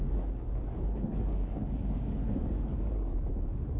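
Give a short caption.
Toyota FJ Cruiser's 4.0-litre V6 and tyres while driving a snowy dirt road.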